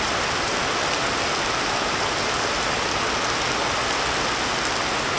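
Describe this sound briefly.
Heavy rain falling steadily, an even hiss of downpour.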